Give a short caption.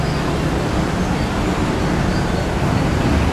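Steady outdoor city background noise: a continuous rushing sound, heaviest in the low range, with no single event standing out.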